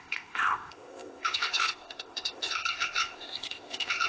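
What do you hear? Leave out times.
Common moorhen calling: short notes repeated in quick runs, a few notes at a time.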